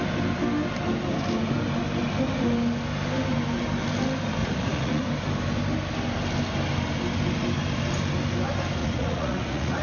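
A formation of police motorcycles riding past at low, steady parade speed, their engines running in an even drone.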